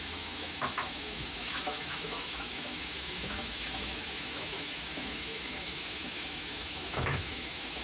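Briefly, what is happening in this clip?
Kitchen faucet running into the sink with a steady hiss while dishes are washed by hand.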